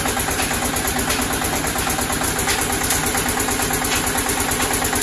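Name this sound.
oil press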